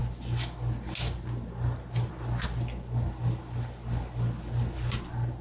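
Fingers handling a paper sticker sheet: about five short, sharp clicks and ticks, the loudest about half a second in, over a low steady hum.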